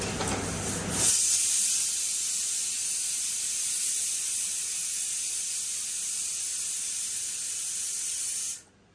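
Loud, steady high-pitched hiss that starts suddenly about a second in and cuts off abruptly about eight and a half seconds in.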